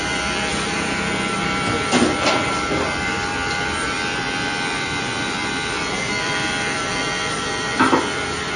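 Electric hair clippers running with a steady buzzing hum as they trim hair at the back of a head. A few brief louder sounds come about two seconds in and again near eight seconds in.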